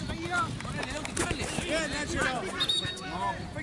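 Several voices of players and spectators calling and shouting over one another on a football pitch, with wind noise on the microphone and a brief high tone about three seconds in.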